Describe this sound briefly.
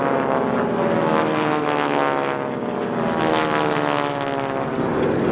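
A North American Harvard's Pratt & Whitney R-1340 Wasp radial engine and propeller droning as the aircraft flies overhead.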